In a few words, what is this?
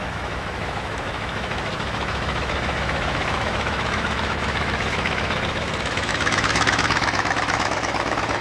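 aircraft engine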